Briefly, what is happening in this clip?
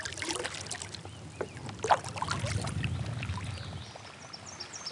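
Kayak paddle and water: splashing and trickling in the lake.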